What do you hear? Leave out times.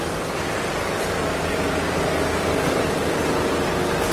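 Industrial quilting machinery running steadily, the nearest being a computerized multi-needle quilting machine, with a fast continuous mechanical clatter and hum. A few short sharp ticks stand out.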